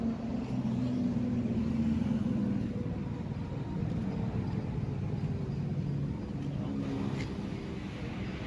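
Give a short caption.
A motor vehicle's engine running steadily, its note shifting a little now and then.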